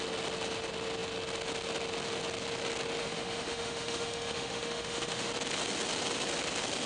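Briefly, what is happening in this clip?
Small-capacity race motorcycle engine running at high revs under a strong rush of wind over the onboard microphone.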